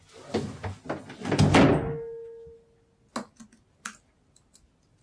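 Heavy thumping, like stomping footsteps from the flat upstairs, building to the loudest thud about one and a half seconds in with a short ringing tail, then two sharper knocks.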